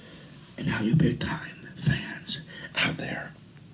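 A man whispering close into a handheld microphone in a few short breathy bursts, with a couple of sharp pops on the mic.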